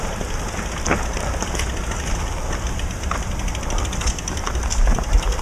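Mountain bikes being pushed uphill on a dirt forest path: rear-hub freewheels ticking quickly as the wheels roll with the pedals still, mixed with footsteps and tyres on leaf litter and a few sharper clicks.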